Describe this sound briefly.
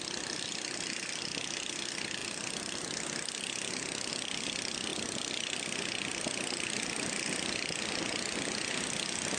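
Heavy surf breaking, a steady rush of noise that stays at an even level throughout.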